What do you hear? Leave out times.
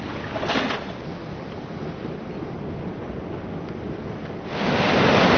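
Sea surf breaking and washing over rocky shore ledges, with wind buffeting the microphone.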